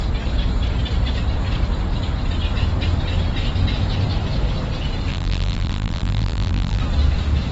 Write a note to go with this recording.
The Ecological Pool in the centre of Daan Forest Park, in the Park, Bird calls, Doing clapping motion, Environmental Traffic Sound, Hot weather